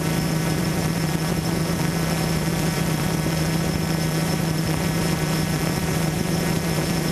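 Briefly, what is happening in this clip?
DJI Phantom quadcopter's motors and propellers humming at a steady, unchanging pitch as it hovers, heard close up from the GoPro mounted on the drone.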